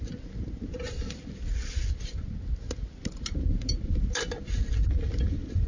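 Metal tongs clicking and scraping against a wire grill while a foil-wrapped fish is shifted on it: a string of sharp light clicks and knocks, the loudest about two thirds of the way in, over a low rumble.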